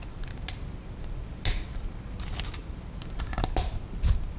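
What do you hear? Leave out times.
LEGO plastic plates and bricks being handled and pressed together: irregular sharp clicks and snaps with light clatter.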